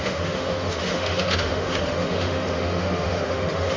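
Swarm of hornets (vò vẽ) buzzing around their opened paper nest, a steady low drone, while a gloved hand handles the papery combs with a few light crackles about a second in.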